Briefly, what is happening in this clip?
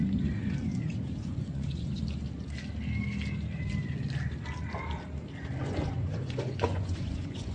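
Water running and splashing as a motorcycle is hosed and washed at the rear wheel.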